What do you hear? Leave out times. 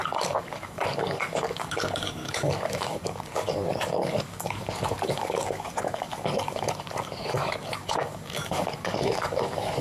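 French bulldog eating noodles and food held out on chopsticks: wet chewing, smacking and slurping, with many quick clicks throughout.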